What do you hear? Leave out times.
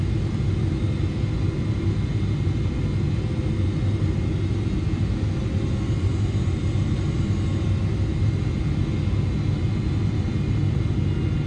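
Cabin noise of a Boeing 777-300ER on final approach, heard beside its GE90-115B engine.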